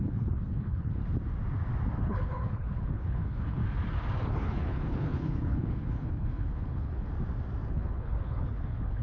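Road traffic heard from a moving car, under a steady heavy rumble of wind and road noise. A vehicle horn toots once, briefly, about two seconds in, and a louder rush of passing traffic swells and fades near the middle.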